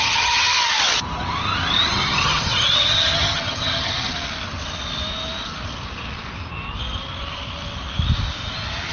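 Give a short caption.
Electric RC buggy with an 11-turn Super Modified brushed motor making a series of fast passes, its high motor whine swelling and sliding in pitch as it goes by, with tyre hiss on the wet tarmac.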